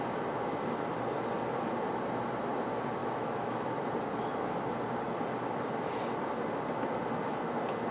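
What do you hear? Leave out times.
Steady room noise with no speech: an even hiss at a constant level.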